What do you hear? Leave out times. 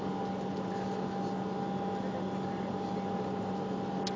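Airbus A330-200 jet engines heard from inside the passenger cabin as the airliner rolls along the ground: a steady hum with a few fixed tones over a broad rush of noise.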